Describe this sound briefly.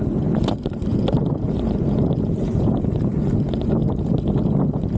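Mountain bike ridden over a rough dirt trail, heard through a handlebar-mounted camera: steady wind noise on the microphone with constant rattling and knocking from the loose camera mount and the bike over the bumps.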